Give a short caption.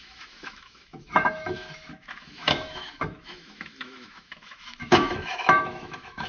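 C5 Corvette's steel flywheel clanking and scraping against metal as it is worked off the crankshaft by hand and lowered out, in several bursts of metallic knocks that ring briefly.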